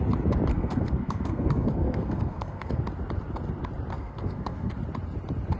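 Horse's hooves clip-clopping on a concrete sidewalk at a walk, about four sharp strikes a second, over a steady low rumble.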